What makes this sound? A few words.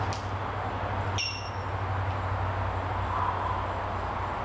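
air rifle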